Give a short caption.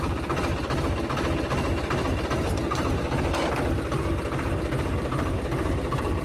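Swaraj 744 XT tractor's three-cylinder diesel engine running steadily with a diesel clatter, growing a little louder as it goes. A few short sharp clicks sound over it.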